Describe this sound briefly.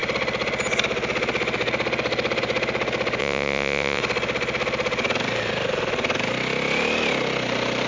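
Dirt bike engine running at idle, with the revs rising and falling a few times.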